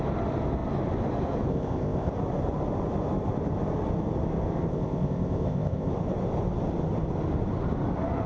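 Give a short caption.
Stock-car engine running under load, heard from a camera mounted outside on the car, with a dense steady roar of wind and road noise. The engine note slowly rises and falls through the lap.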